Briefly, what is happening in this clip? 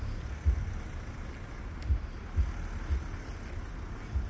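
Road traffic in a congested queue, cars moving slowly past, with irregular low thumps of wind buffeting the microphone.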